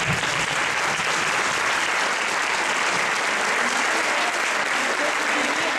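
Audience applauding steadily, a dense, even clatter of many hands clapping.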